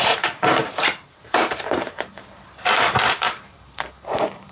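Ballpoint pen scratching on notebook paper in short strokes, with a few sharp clicks and rustles as pens are picked up and handled.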